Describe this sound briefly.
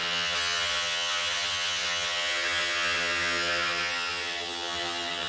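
Angle grinder running at full speed on a steel trailing arm, grinding out the knuckle mount where the bushing fit too tight.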